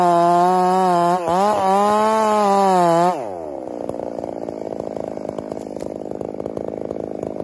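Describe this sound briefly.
Two-stroke chainsaw running, its engine revved up and down over and over.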